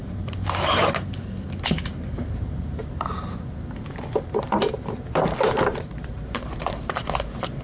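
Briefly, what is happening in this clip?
Clear plastic shrink wrap crinkling and tearing as it is peeled off a cardboard trading-card box, in irregular crackles and scrapes.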